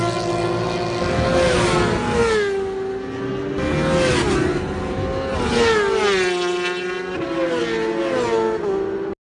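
Sport motorcycle engine running at high revs on a race track, its pitch repeatedly climbing and dropping. The sound cuts off suddenly near the end.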